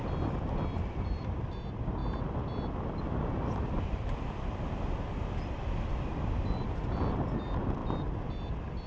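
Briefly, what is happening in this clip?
Wind rushing loudly and steadily over the microphone of a camera on a hang glider in flight.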